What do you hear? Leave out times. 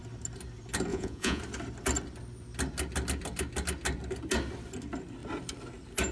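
Cub Cadet 1450's starting circuit clicking without the engine turning over.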